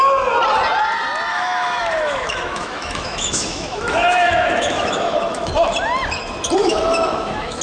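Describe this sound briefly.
Badminton play echoing in a large sports hall: rackets striking shuttlecocks and shoes squeaking on the wooden court floor, with rallies running on several courts at once. Voices and calls from players carry through the hall.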